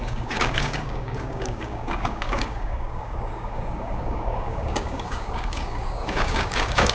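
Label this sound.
handling noise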